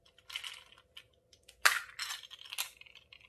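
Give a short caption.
Slime being squished and stretched by hand, making bursts of sticky crackling and popping clicks.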